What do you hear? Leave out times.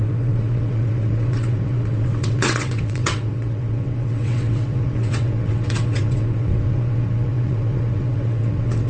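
Paper and plastic handling: light crackles and clicks as a printed sticker label is peeled from its backing and pressed onto a padded plastic mailer.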